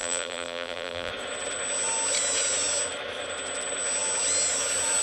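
Hydraulic RC Bobcat loader model working its grapple arm: a steady mechanical whir from its pump and drive, with a high thin whine that cuts out twice and comes back as the arm moves.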